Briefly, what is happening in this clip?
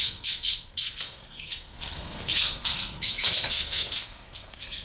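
Pet budgerigar chirping in several short, high-pitched bursts with quiet gaps between them.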